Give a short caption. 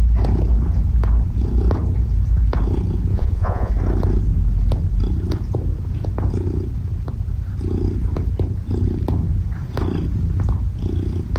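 Domestic shorthair cat purring steadily, a low rumble that swells and eases with each breath, with scattered faint clicks.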